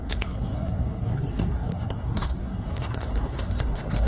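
Metal rings clinking lightly against each other and their display trays as they are handled, in scattered small clicks, with one sharper ringing clink about two and a half seconds in.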